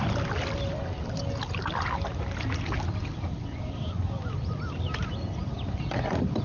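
Water splashing as a hooked Asian sea bass (barramundi) thrashes at the surface beside a kayak: short bursts near the start and about two seconds in, and a louder one near the end, over a steady low rumble.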